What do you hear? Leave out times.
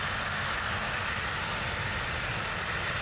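Airbus A320's IAE V2500 turbofan engines at takeoff power as the jet lifts off and climbs away: a steady, loud jet noise.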